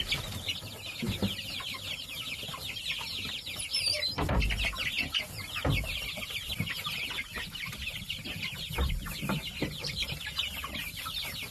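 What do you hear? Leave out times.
Chickens calling and clucking in a steady chatter of short high calls, with a few dull knocks.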